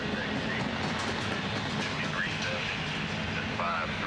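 Double-stack intermodal well cars rolling past, their steel wheels running on the rails in a loud, steady noise.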